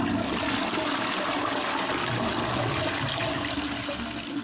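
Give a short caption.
Toilet flushing.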